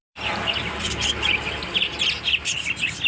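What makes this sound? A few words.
parakeet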